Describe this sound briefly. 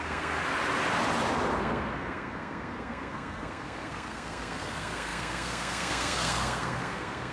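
Road traffic passing.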